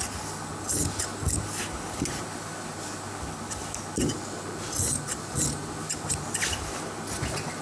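Scissors snipping through fabric in short, irregular cuts, with the rustle of cloth being handled. A sharper knock of the scissors or hand on the table comes about four seconds in.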